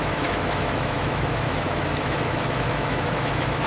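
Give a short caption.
Industrial grinding machinery running steadily, a low hum under a constant rushing noise.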